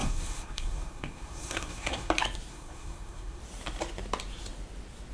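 Oracle cards drawn from the bottom of a deck and laid down one by one on the table: a few faint, scattered slides and taps of card on card and card on table.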